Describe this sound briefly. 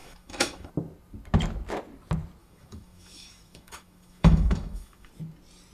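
A room door being opened, with several knocks and clicks.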